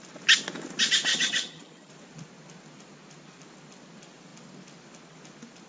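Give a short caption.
Steller's jays flying in and out close to the ground.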